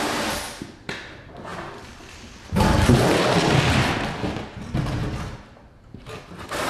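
Foam packing panels scraping and rubbing against cardboard as they are pulled out of a shipping carton and dropped into another box, in three long scraping stretches with a couple of short knocks between them.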